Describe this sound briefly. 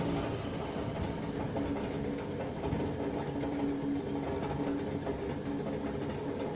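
A metal lathe running while turning a cast V-belt pulley: a steady mechanical din with a constant low drone and no pauses.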